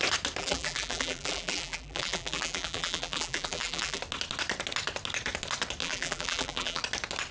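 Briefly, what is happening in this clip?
Tap shoes on concrete.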